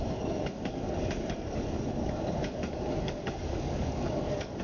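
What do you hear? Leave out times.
D19E diesel-electric locomotive passing close by.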